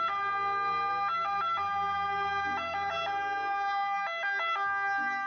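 Ambulance siren sounding steady tones that switch to a second pitch several times, over a faint vehicle hum.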